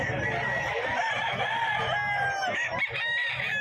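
Several roosters crowing and chickens clucking at once, the calls overlapping continuously with a few clearer crows in the second half.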